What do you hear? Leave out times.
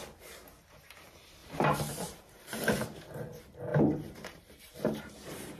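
Metal knocks, clanks and scraping as the combustion cover with its inducer blower attached is worked loose and pulled off a Weil-McLain Ultra 3 boiler's heat exchanger and handled. The sounds come as separate irregular knocks.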